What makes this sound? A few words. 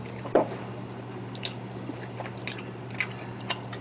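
chewing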